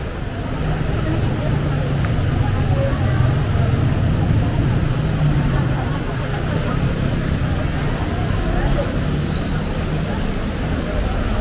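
Busy city-street ambience: scattered voices of passers-by over a steady low rumble of traffic.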